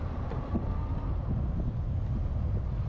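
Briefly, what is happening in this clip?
Wind buffeting the microphone with a steady low rumble of road noise as an electric bike rides along a city street.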